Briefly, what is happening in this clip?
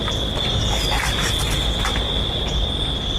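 Insects singing in one steady, unbroken high-pitched tone, with a few faint scuffs now and then.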